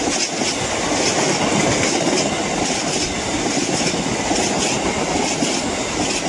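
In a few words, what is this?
freight train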